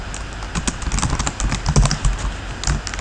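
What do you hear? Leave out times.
Typing on a computer keyboard.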